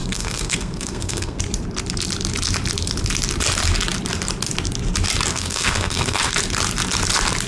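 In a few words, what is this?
plastic wrapper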